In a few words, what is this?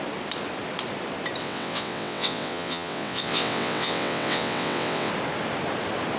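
hammer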